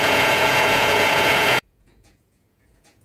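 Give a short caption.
Small milling machine running steadily with a whine.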